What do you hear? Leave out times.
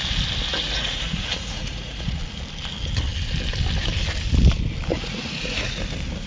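Whole fish sizzling as they fry in oil in a large non-stick frying pan, with a few sharp scrapes and taps of a spatula on the pan as the fish are turned.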